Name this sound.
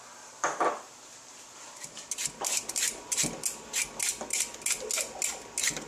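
potato peeling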